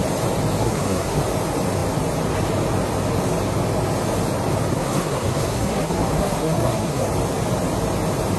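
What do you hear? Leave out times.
Air spray gun hissing steadily as it sprays paint onto a car panel, over the steady rush of the paint booth's ventilation.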